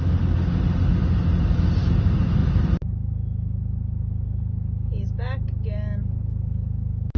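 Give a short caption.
Car engine and road noise heard inside the cabin while driving.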